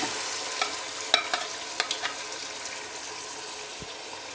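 Yogurt-marinated beef going into hot oil and masala in a cooking pot and frying: a burst of sizzling as the meat lands, easing into a steady frying hiss, with a few sharp knocks against the pot in the first couple of seconds.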